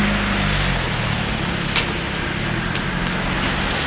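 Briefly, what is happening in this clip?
Motor vehicle engine and road noise.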